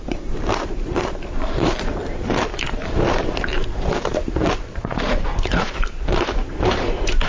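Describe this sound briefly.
Close-up crunching of matcha-dusted ice being bitten and chewed, a fast, unbroken run of crisp crunches.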